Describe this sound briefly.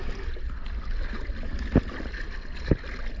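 Seawater splashing and rushing around a waterproof camera held at the surface while surfing, with a heavy rumble of water and wind on the microphone and many small splashes.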